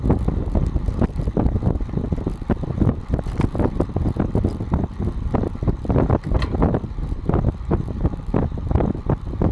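Wind buffeting and tyre rumble picked up by a GoPro mounted under a bicycle saddle while riding on asphalt, with frequent small knocks and rattles throughout.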